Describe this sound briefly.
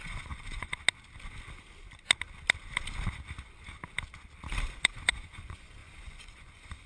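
Mountain bike ridden fast down a rough dirt trail, heard from on the bike: continuous rattling with frequent sharp clacks and knocks as it hits bumps, under a steady rush of tyre and wind noise on the microphone.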